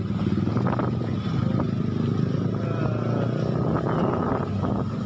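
Motorcycle engines running in busy street traffic, a steady low rumble, with faint voices over it.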